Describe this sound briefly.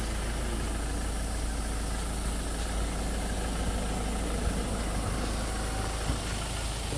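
A vehicle engine idling steadily, a constant low rumble.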